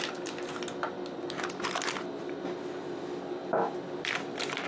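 Aluminium foil crinkling and rustling in short bursts as a block of set fudge is lifted out of a metal baking pan by its foil lining, with the pan being handled. A brief squeak a little before four seconds in.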